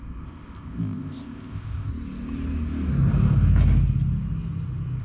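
A motor vehicle engine humming past, growing louder to a peak about four seconds in and then easing off.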